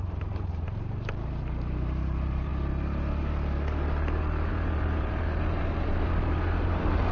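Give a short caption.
TVS Ntorq 125 scooter's single-cylinder engine running under way.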